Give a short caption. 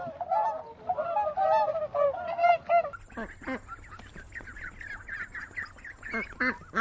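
A string of different animal calls edited one after another, each clip cutting off abruptly, with short silences between them.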